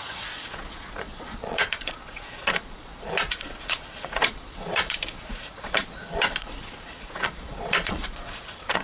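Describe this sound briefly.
Restored benchtop lever metal shear being worked.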